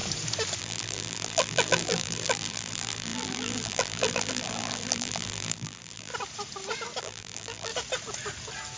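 Chickens and Muscovy ducks feeding from a metal bowl of wet feed: quick clicking and dabbling of beaks in the bowl, with short clucks from the chickens.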